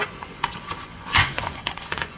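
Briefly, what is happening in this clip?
Paper card stock and clear plastic stamp-set packaging being handled on a craft table: soft rustling and scattered light taps.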